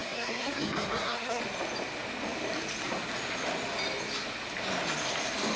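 Auditorium noise during a blackout scene change: a low murmur of voices with scattered knocks and clatter. A faint steady high tone runs underneath.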